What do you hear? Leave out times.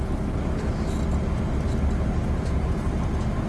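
Inside a 2010 NABI 40-SFW transit bus, its Cummins ISL9 straight-six diesel engine runs with a steady, deep drone and no change in pitch, with faint light rattles above it.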